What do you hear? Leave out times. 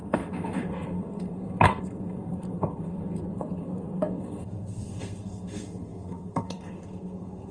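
Wooden spoon knocking and scraping against a nonstick electric skillet and a ceramic bowl as cooked chicken pieces are scooped out of their sauce: scattered light clicks, with a few sharper knocks.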